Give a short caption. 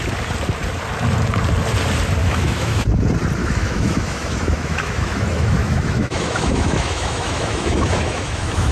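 Wind buffeting the microphone over the rush and splash of water along a Hobie 16 catamaran's hulls under sail.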